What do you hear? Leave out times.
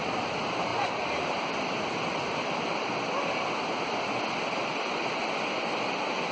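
Steady rushing of flowing water from a stream running through a cave.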